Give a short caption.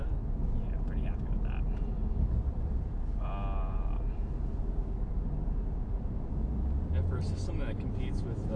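Steady road, tyre and engine noise inside a Toyota car's cabin at highway speed.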